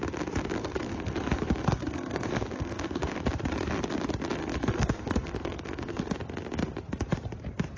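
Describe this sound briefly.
Aerial fireworks bursting in a dense, continuous barrage: rapid overlapping bangs and crackling over a steady rumble.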